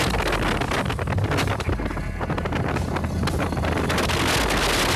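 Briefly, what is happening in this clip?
Wind rushing over the microphone of a moving motorcycle, over the steady low running of a Royal Enfield Bullet's single-cylinder engine.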